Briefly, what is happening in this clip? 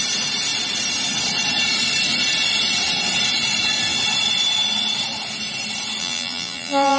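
WAG9 HC electric locomotive running light past at close range, with steady rushing rail and running noise.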